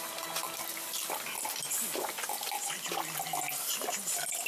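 Eating sounds close to the microphone: wet chewing and mouth noises with small clicks of chopsticks against the dishes, and a few brief low murmured voice sounds.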